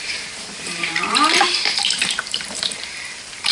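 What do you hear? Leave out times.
Bathwater sloshing and splashing as a kitten is washed by hand in a bathtub.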